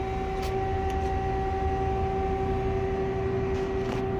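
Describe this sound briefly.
Femco Durga 25E CNC turning center lathe running with a steady hum, broken by a few sharp clicks.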